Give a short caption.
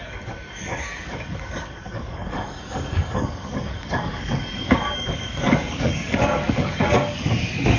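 Canadian National No. 89, a 1910 2-6-0 steam locomotive, approaching: steam hissing with a string of chuffs and clanks from the engine, growing louder as it nears.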